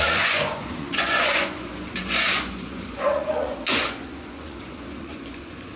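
Steel shovel scraping and scooping through wet concrete mix on pavement: about five rough scrapes roughly a second apart, the last and sharpest about three and a half seconds in, then quieter.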